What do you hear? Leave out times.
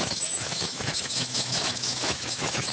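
Ultrasonic dental scaler working on a dog's teeth: a steady high-pitched whine, with dense, irregular crackling clicks as the tip scrapes tartar off the teeth.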